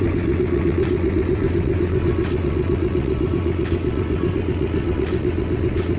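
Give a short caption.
Tractor diesel engine idling steadily with an even, rapid chug.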